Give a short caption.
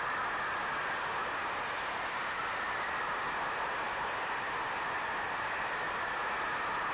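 Freight train of covered grain hopper wagons rolling past at close range: a loud, steady rush of wheels on the rails.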